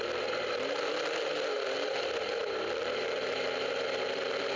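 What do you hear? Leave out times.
Snowmobile engine heard close from the hood while riding, its revs rising and falling with the throttle.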